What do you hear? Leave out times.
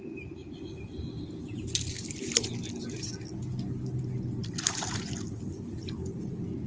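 Hooked shellcracker (redear sunfish) splashing and thrashing at the water surface as it is reeled in. The splashes come in bursts.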